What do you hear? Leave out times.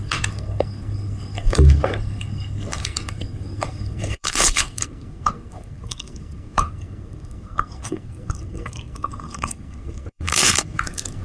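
A person biting into and chewing crunchy food.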